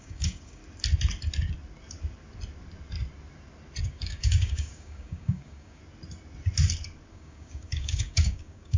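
Computer keyboard typing in short, irregular bursts of keystrokes with pauses between them.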